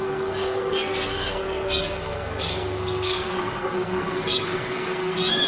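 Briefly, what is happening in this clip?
Great kiskadee calls.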